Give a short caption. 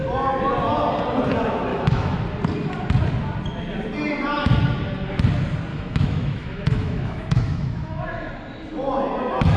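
Volleyball players' voices calling out on an indoor court.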